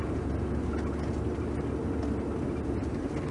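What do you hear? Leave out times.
Car driving.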